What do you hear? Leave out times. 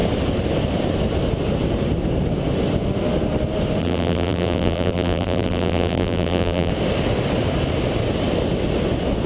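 A single-turbo Mazda RX-7's rotary engine running hard at track speed under a loud, steady rush of wind and road noise.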